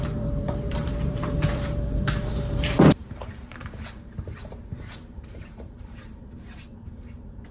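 Wooden boards being handled on a workbench: scattered knocks and taps over a steady hum, ending in one loud knock about two and a half seconds in. After that comes a much quieter stretch of faint footsteps crunching on snow and ice.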